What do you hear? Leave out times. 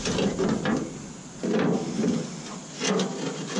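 Scrap metal being handled and loaded by hand: a long run of irregular clanks, knocks and scrapes.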